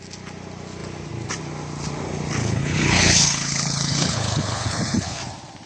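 A small motorcycle engine passing by, getting louder as it comes close and then fading as it rides away down the road.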